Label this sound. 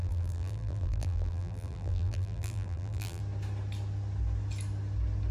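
hum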